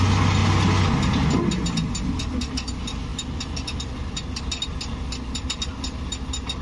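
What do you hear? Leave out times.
The ferry's engine running steadily.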